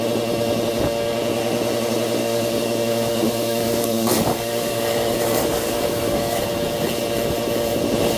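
Pressure washer running steadily: a constant engine drone with a hiss over it.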